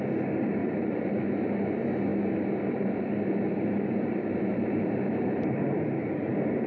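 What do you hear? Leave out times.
Radio receiver tuned to 27.025 MHz AM (CB channel 6, the 'Superbowl' channel) playing a steady rushing noise through its speaker. The sound is muffled, with nothing above about 3 to 4 kHz, and does not change.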